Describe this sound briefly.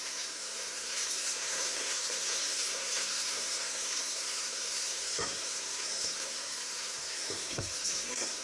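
Eggs sizzling steadily in a frying pan.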